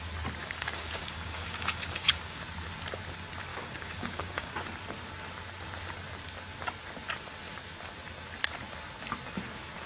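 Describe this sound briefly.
Outdoor ambience: a steady hiss with scattered soft rustles and patter, as rabbit kits shift about in loose soil under their mother.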